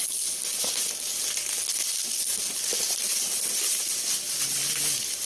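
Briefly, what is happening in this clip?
Black bubble-wrap plastic packaging crinkling and crackling as it is cut open with scissors and pulled off a cardboard box, with many sharp little clicks from the plastic.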